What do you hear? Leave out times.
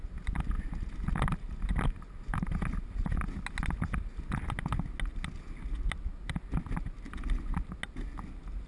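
Wooden sled running over a packed-snow trail: a steady low rumble from the runners.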